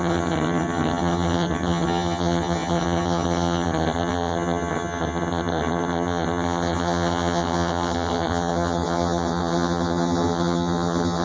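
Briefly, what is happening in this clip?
Engines of the road-coating rig, a gravel spreader machine fed by a dump truck, running steadily at a constant pitch.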